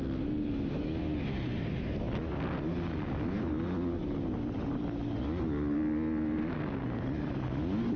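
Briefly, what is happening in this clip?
Motocross dirt bike engine heard from the rider's helmet, revving up and falling back again and again as the bike accelerates, shifts and slows through the turns, with a rush of wind and noise over it.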